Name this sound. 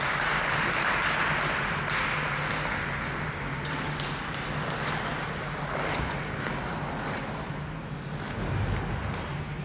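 audience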